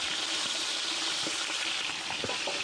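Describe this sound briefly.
Beef top round roast searing in hot lard in a cast iron pot: a steady, loud sizzle with small crackles as the meat's crust chars.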